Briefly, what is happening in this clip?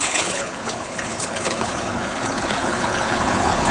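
Old bicycles' tyres crunching over gravel as riders roll up and past.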